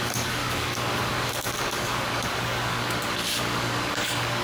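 Metal spatula scraping and tapping against a small metal measuring cup as brown sugar is scooped and levelled off: faint, scattered clicks and short scrapes, over a steady low hum.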